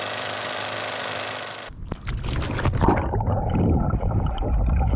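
A steady hiss with a low hum for about two seconds, then splashing, bubbling and gurgling water heard through a GoPro mounted on a kayak's bow as the upside-down kayak is rolled. The sound turns muffled and dull once the camera is under water.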